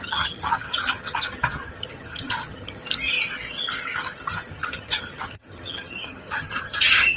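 A hand squishing thin gram-flour batter in a steel bowl: faint, irregular wet squelches and clicks, a little louder near the end.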